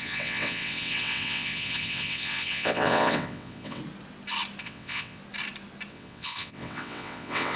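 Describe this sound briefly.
Small electric drive motor and speed controller of a homemade RC car running under throttle.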